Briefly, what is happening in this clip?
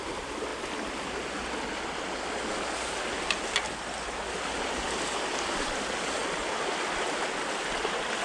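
Creek water running steadily over shallows and riffles, a constant rushing that grows a little louder over the span, with a few light clicks on top.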